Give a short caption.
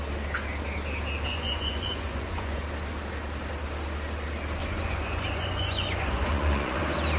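Outdoor grassland ambience: a steady high insect buzz.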